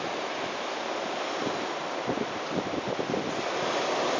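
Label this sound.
surf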